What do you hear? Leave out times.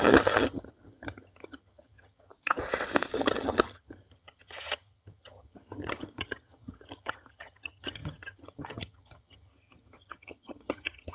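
Close-up mukbang eating sounds: a person chewing crunchy food, with a steady run of small crunches and clicks.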